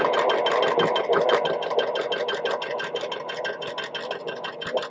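Janome HD9 heavy-duty straight-stitch sewing machine running steadily, stitching through two layers of thin shirt cotton, with the needle mechanism clicking in a fast, even rhythm.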